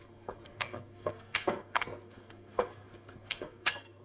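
Metal utensil clinking and scraping against a ceramic bowl as mashed potatoes are stirred, about seven or eight sharp irregular clinks.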